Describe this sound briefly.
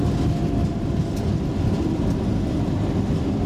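Cabin noise of an Airbus A320 rolling along the runway after touchdown: a steady rumble from the engines and the wheels on the runway.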